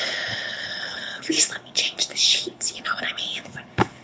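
A person whispering: a long breathy hiss, then about two seconds of quick whispered words, with a short sharp click at the very end.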